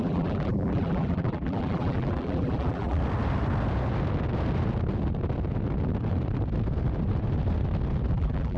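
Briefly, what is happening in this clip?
Steady freefall wind rushing over and buffeting a skydiver's helmet-camera microphone.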